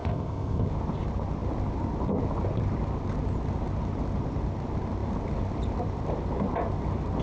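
Canal narrowboat's engine idling steadily, with a few short knocks and clatters as the mooring rope is handled at the bow; the loudest knock comes about two seconds in.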